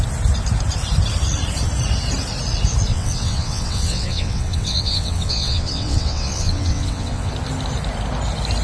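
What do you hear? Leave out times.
Outdoor lakeshore ambience: a low, uneven rumble of wind on the microphone, with faint bird chirps high above it.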